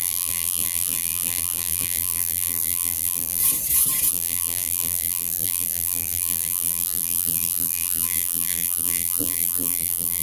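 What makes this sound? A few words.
knife sharpening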